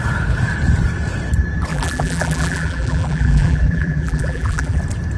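Wind rumbling on the microphone at the edge of a fast, flooded river, with a steady thin high-pitched tone and a few light clicks about one and a half to two and a half seconds in.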